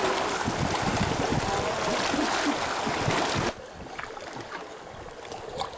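Wind buffeting the microphone and river water rushing past a canoe, with irregular low thumps. A little under four seconds in this cuts off abruptly to a much quieter river sound with faint scattered splashes and ticks.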